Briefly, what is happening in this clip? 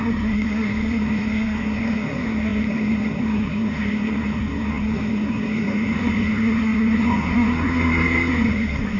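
ATV engine running under changing throttle on a rough trail, its pitch easing off and climbing again several times as the rider lets off and gets back on the gas.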